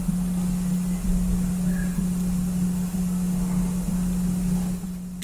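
Air conditioner noise in a home vocal recording, played back on its own: a steady low hum. It is the part of the AC rumble lying slightly above a hundred hertz, left after a high-pass filter has removed the deeper rumble.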